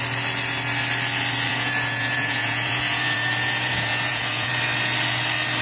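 Corded electric animal clippers running steadily with a low buzz and a high whine as they clip fur from a small dog's leg to expose a vein.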